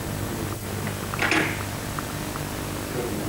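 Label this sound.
hum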